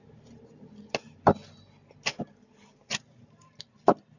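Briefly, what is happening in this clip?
Dough being kneaded by hands in plastic gloves in a ceramic bowl: about ten sharp clicks and knocks at irregular intervals.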